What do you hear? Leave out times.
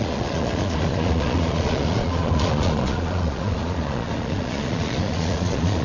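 Double-stack intermodal freight train rolling past: the steady rumble and rattle of loaded well cars on steel wheels, with scattered clicks. The sound swells and eases.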